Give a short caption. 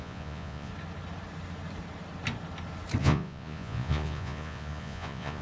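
Small crawler excavator's diesel engine running steadily under load.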